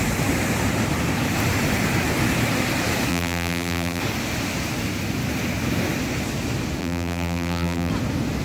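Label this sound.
ocean waves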